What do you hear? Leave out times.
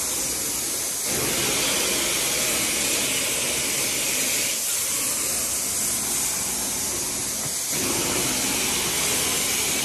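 Sapphire Scientific 870 truckmount carpet-cleaning wand running: a loud, continuous rush of vacuum suction and spray hiss as the wand is drawn across the carpet.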